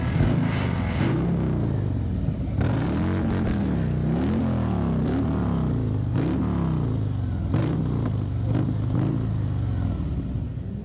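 Motorcycle engine revved up and down on the spot, about seven blips, each a quick rise and fall in pitch, through a Dr. Jekill & Mr. Hyde aftermarket exhaust with a full, deep sound.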